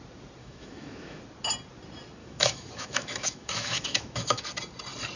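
Light clicks and taps of a hand handling a small black nabe pot and its lid on a tabletop burner stand. There is one click early, then a quick run of sharp clicks from about halfway in.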